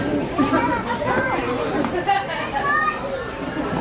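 Several voices talking over one another in indistinct chatter, some of them high-pitched.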